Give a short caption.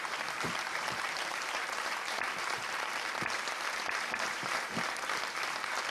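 Audience applauding.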